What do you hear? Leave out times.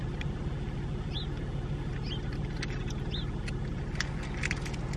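A car running, heard from inside the cabin as a steady low rumble, with a few faint short high chirps and light clicks over it.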